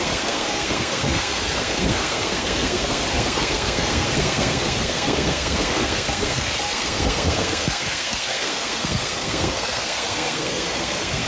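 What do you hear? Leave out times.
Hybrid magur catfish crowded in a tank, thrashing and splashing at the surface as they feed: a steady rain-like hiss of churning water.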